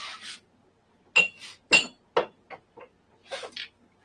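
Espresso tampers being handled on a counter: a short sliding rub, then two sharp clinks with a brief ring about one and a half seconds in, followed by a few lighter taps and a soft rustle.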